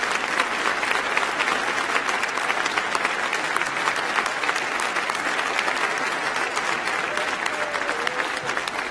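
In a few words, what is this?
applause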